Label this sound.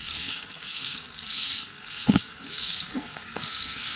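robot servos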